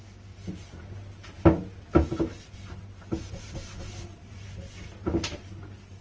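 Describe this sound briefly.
Antibacterial wipe rubbing over a ceramic toilet and its plastic seat, with occasional knocks as the seat and lid are handled.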